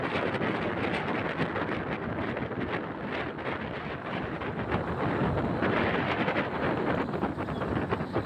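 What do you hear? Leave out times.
Wind buffeting the microphone on a moving motorcycle at about 30 km/h: a loud, steady rushing roar with constant flutter, the bike's engine and road noise blended underneath.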